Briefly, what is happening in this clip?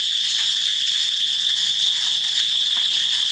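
Steady, high-pitched chorus of insects.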